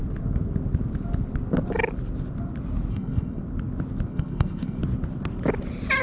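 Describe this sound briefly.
Mackerel-tabby-and-white cat giving three short, odd pigeon-like calls with a wavering pitch.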